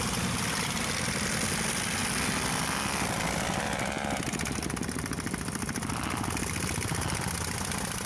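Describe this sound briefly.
Vintage farm tractor engines running hard as old tractors race past on a dirt track.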